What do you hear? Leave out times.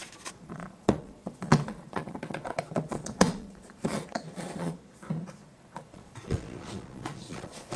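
Crinkling and rustling of a plastic bag and paper packaging, with small knocks of items set on the counter.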